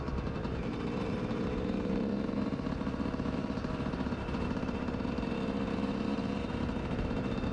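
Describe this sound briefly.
Yamaha YZ125's single-cylinder two-stroke engine running under throttle, loud and fairly steady, with a few brief dips where the throttle is rolled off.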